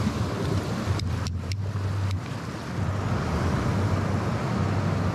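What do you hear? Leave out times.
Sea surf washing in steadily, with wind rumbling on the microphone in gusts.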